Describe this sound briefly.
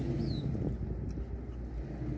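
A car idles with a steady low hum, heard from inside the cabin.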